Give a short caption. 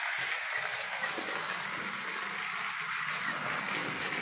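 Hornby 00-gauge BR Class 7MT locomotive, driven by a motor in its tender, running along the track: a steady whirring rattle of motor and wheels on the rails.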